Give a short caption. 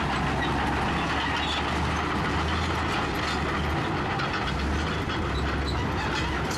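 Heavy diesel earthmoving machinery at work, its engines rumbling and surging unevenly with load.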